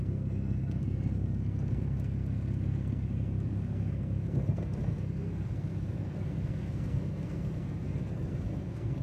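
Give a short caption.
A vehicle's engine and road noise drone steadily at driving speed, heard from inside the cab, with heavy rain beating on the windshield as the wipers sweep.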